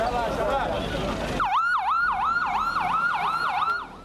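Crowd voices at first. Then, from about one and a half seconds in, an ambulance siren starts, wailing up and down quickly at about three sweeps a second.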